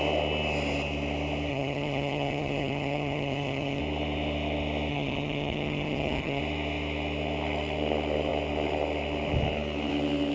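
Electric Align T-REX 550 RC helicopter's motor and main rotor running at a steady pitch, a whine with a steady high tone above it, with a few brief gusts of wind on the microphone.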